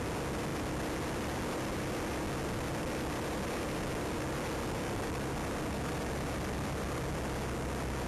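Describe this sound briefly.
Motorcycle engine running steadily while riding along a gravel road, under loud steady rushing wind noise on the microphone.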